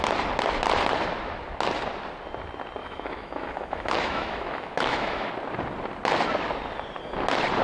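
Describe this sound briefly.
Many fireworks going off at once across a town: a near-continuous run of bangs and crackles, each echoing away.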